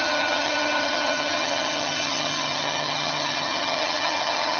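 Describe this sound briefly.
CNC wood-turning lathe running, its router spindle cutting spiral flutes into a turned wooden chair leg: a steady high-pitched whine over the hiss of the bit in the wood.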